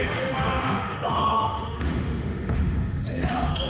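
A basketball being dribbled on a gym's hardwood court, with players' voices calling out, loudest in a shout a little over a second in, and short high sneaker squeaks near the end.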